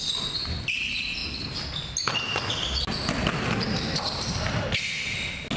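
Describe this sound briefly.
Live basketball game sound: a ball dribbling and bouncing on a gym's hardwood floor, with many short sharp knocks, mixed with players' indistinct voices and calls.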